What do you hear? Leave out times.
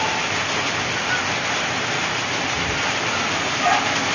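Salmon-head sinigang broth simmering in an aluminium wok, a steady bubbling hiss. A few faint short chirps sound now and then.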